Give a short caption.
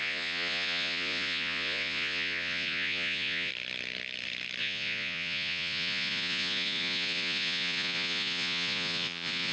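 Cessna 172's piston engine and propeller running at taxi power.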